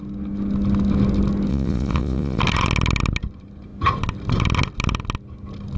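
Irradiator conveyor machinery with a steady low hum. About two and a half seconds in, bursts of rattling and scraping begin and come several more times near the end, as the lead-shielded camera box travels along the conveyor.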